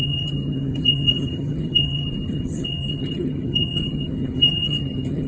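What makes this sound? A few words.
lift beeper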